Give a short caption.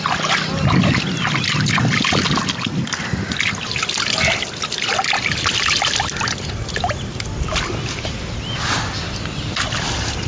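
Small splashes, drips and trickles of shallow pond water as a hand dips into and flicks at the surface.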